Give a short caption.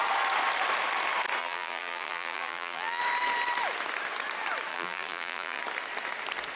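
Large audience applauding and cheering.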